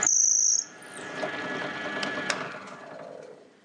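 Bench pillar drill with a 6mm brad point bit finishing a hole through plywood: its running sound cuts out with a brief high squeal, then the motor and chuck spin down with a falling whine and a few light clicks.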